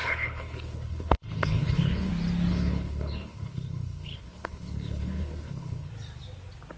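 Outdoor garden ambience: a steady low rumble with faint bird chirps here and there, and one sharp click about one and a half seconds in.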